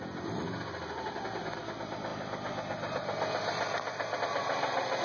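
Subaru WRX turbocharged flat-four idling in neutral with the clutch engaged, carrying a rapid rattle that grows louder toward the end. The noise appears only with the clutch pedal released, and the owner suspects either a broken spring in the new Exedy stage one clutch disc or a bad throwout bearing.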